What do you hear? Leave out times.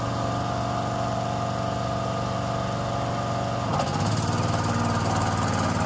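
Engine of a tracked mini dumper running steadily as the machine crawls across mud.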